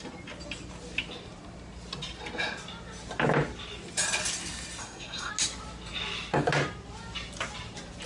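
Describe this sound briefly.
Scattered small clicks and light metallic clinks of hands working at the wiring and parts inside an opened microwave oven and picking up multimeter test leads.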